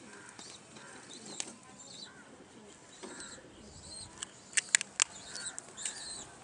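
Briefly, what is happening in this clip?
Domestic pigeons flapping their wings on the ground in short flurries.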